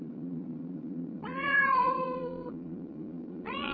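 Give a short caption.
Kittens meowing again and again: about a dozen separate meows, some short and some drawn out.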